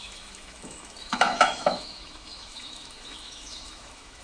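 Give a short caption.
Chicken and shredded carrot simmering in a frying pan with a steady low sizzle, broken by clinks of cookware.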